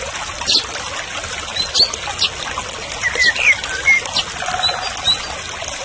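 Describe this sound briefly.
Birds chirping in several short bouts over a steady trickling of running water.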